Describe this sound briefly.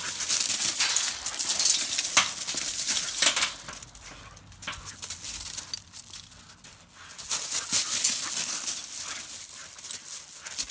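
Two bull terriers play-fighting on gravel: their paws scuffle and crunch the stones in two loud spells.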